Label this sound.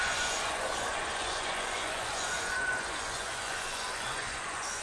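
ambient noise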